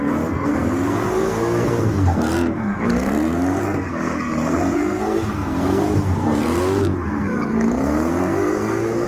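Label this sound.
drift car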